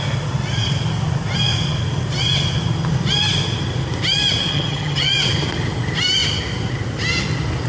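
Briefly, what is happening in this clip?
An animal calling.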